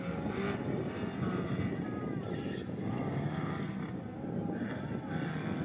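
Off-road buggy's engine running as the buggy drives across a dirt course, with a steady, wavering drone.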